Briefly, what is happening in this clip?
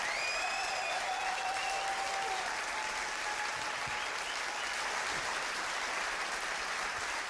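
Theatre audience applauding steadily.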